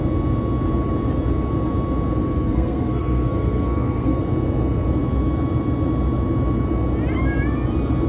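Boeing 737 MAX 8's CFM LEAP-1B turbofan engines running steadily in flight, heard inside the cabin as a dense low rumble with a steady high tone over it. A short high-pitched voice cuts in about seven and a half seconds in.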